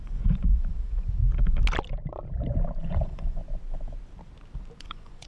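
Rumbling and low thumps from the home-built ROV's camera being handled over the water, then a loud splash about one and a half seconds in as the ROV enters the lake, followed by quieter muffled underwater sound with scattered faint clicks.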